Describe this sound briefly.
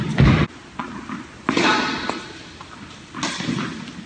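Tennis rally: rackets striking the ball and the ball bouncing on a hard court, sharp irregular knocks echoing in a large indoor hall.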